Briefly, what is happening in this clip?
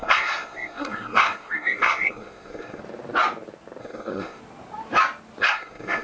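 A four-month-old long-coat Chihuahua puppy barking and yipping in play: about nine short, sharp barks at uneven intervals.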